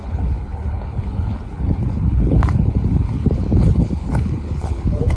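Wind buffeting the phone's microphone outdoors, a low fluctuating rumble, with a few faint clicks.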